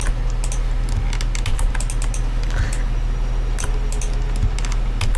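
Irregular clicks and taps of a computer keyboard and mouse, some coming in quick runs, over a steady low electrical hum.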